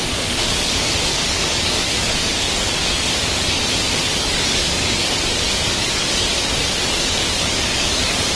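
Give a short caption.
Two-stream waterfall pouring over rock into a pool: a steady, dense rush of falling water, hissy and bright, with no change throughout.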